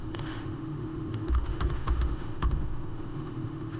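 Computer keyboard keystrokes: a handful of irregular, faint clicks as a word is typed, over a steady low hum.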